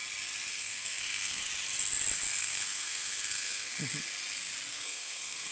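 Model railway train running on the track: a steady whir and rattle from the small electric locomotive and wheels on the rails, growing louder about two seconds in and then easing off.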